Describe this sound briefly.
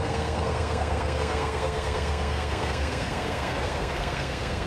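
WDG4 diesel locomotives of a freight train passing.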